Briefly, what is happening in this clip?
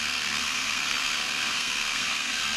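Steady drone of a Cessna 172's piston engine and propeller with wind rush, heard from inside the cabin in cruise flight. It stays at an even level throughout, with a faint low hum that comes and goes.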